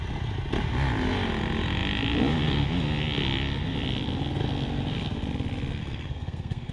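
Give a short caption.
Several two-stroke enduro motorcycle engines running at idle close by, including the rider's own Husqvarna TE 300.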